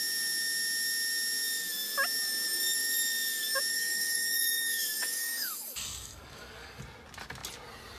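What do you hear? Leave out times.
Dremel rotary tool with a thin bit drilling small holes through the RC truck's chassis.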